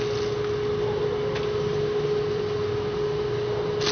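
Induction cooktop running under a frying pan, its cooling fan giving a steady hum with a constant mid-pitched tone, and a small click just after the start. A short burst of hiss comes near the end.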